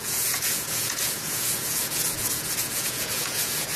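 Blue towel wiped back and forth across the top plate of a Technics SL-1200 turntable, cleaning off excess DeoxIT contact-cleaner spray: continuous rubbing in irregular strokes.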